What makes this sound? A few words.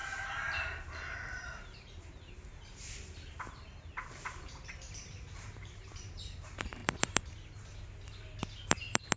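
rooster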